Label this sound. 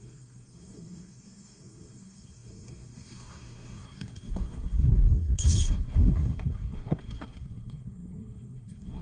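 handling noise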